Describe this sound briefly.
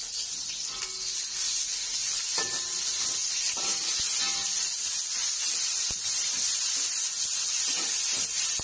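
Shallots, chillies and lemongrass frying in hot oil in a steel wok: a steady sizzling hiss, with the scrape and clink of a metal spatula stirring against the wok.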